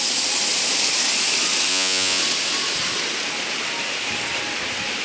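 Steady rushing of water from a rocky mountain stream, an even noise with no break.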